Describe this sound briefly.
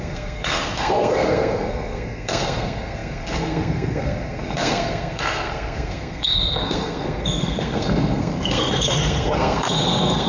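Badminton doubles play in a large hall: rackets striking the shuttlecock in sharp, irregular hits, with short squeaks of court shoes on the wooden floor and an echo off the hall walls.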